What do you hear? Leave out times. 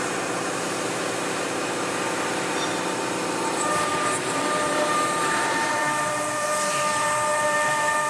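Stone CNC router spindle running steadily with a whine of several steady tones as its tapered engraving bit cuts into a water-cooled marble slab, over a continuous hiss of cutting noise.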